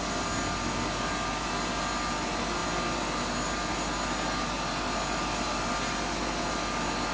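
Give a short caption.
Steady machine noise of a running tortilla chip frying line and its conveyor: an even hiss with a few faint steady hums.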